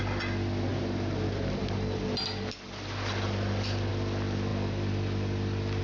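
Light metallic clicks and clinks as the metal parts of a lamp fitting, its socket shells and bent arm, are handled and worked with pliers, over a steady low hum. The hum drops out briefly about two and a half seconds in.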